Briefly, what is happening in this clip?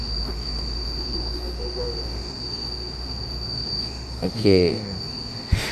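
Crickets trilling in a steady, high-pitched night chorus.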